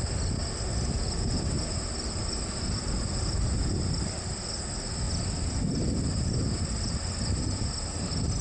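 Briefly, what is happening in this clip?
A steady, high-pitched chorus of field insects, holding two unchanging high pitches.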